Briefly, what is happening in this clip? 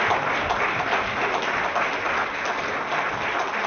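Concert audience applauding.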